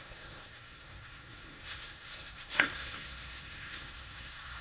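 Paneer paratha sizzling in oil on a hot tawa, a steady hiss, with two light taps about two and three seconds in.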